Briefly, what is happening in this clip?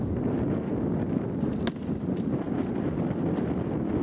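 Steady wind rumble on the microphone, with scattered sharp knocks of rattan weapons striking shields and armour during armoured sparring.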